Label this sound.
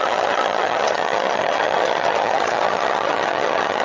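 crowd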